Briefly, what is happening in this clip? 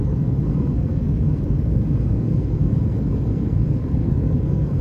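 Steady low rumble of an Airbus A320-212 in flight, heard from inside the cabin: engine and airflow noise with a faint steady hum above it.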